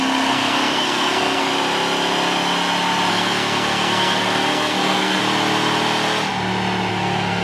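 Cammed 5.3 L V8 of a 2003 Chevrolet Silverado running under throttle on a chassis dyno, through stock manifolds and a Flowmaster 40 series muffler. The note holds fairly steady, then changes abruptly about six seconds in, losing its sharper upper edge and settling to a lower, softer running sound.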